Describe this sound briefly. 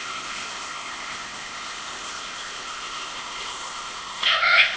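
Blue quaker parrot (monk parakeet) giving three short, sharp calls that rise in pitch.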